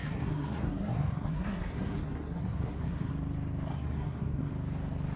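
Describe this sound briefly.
Honda 2.3 HP four-stroke outboard motor running at a steady pitch, pushing a kayak through choppy sea.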